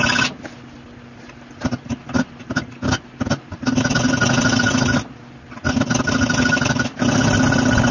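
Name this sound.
rotary tool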